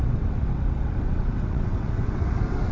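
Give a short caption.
Motorbike riding at low speed, its engine running steadily under wind and road noise on the microphone, while a car overtakes close alongside.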